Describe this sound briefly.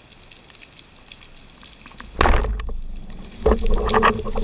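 Underwater ambience picked up by a diving camera, a low wash with faint scattered clicks.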